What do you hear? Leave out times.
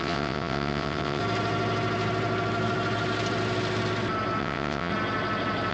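TYM 574 tractor's diesel engine running steadily under load while its PTO-driven flail mower shreds thick grass, weeds and bark.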